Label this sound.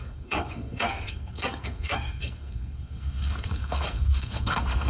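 spanner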